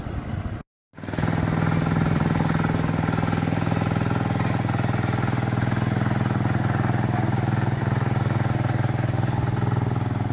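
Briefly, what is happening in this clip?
Small garden tractor engines running at a steady speed: the Briggs and Stratton engine of a custom steel-wheeled tractor.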